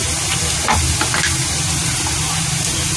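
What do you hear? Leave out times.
Sliced onions and cumin seeds sizzling steadily in hot ghee in a steel pan as a tarka, the onions turning pink. Scattered sharp clicks come from a metal ladle stirring against the pan.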